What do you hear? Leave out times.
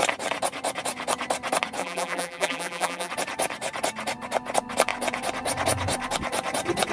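A knife blade scraping a wooden stick in rapid, even strokes, rasping off fine shavings for fire tinder.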